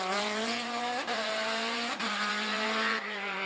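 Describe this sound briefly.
Open-wheel formula race cars accelerating hard, engines revving high and dropping back with each gear change.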